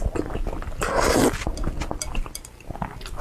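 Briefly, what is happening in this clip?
A person eating instant noodles close to a lapel microphone.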